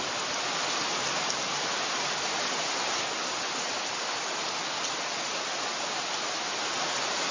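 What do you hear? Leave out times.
Torrential rain pouring down in a storm: a dense, steady hiss of rain.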